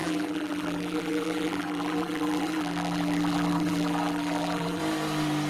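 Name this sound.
mud truck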